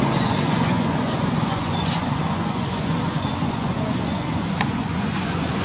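Steady outdoor ambience: a constant high insect drone over a low rumble, with a few faint clicks.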